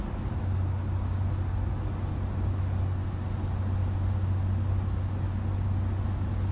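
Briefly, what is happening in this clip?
Steady driving noise of a car on the open road, heard from inside the cabin: an even rush of road and engine sound over a constant low hum.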